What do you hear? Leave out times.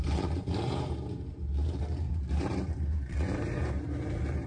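Ford Mustang's engine revving hard in repeated bursts as the car pulls out.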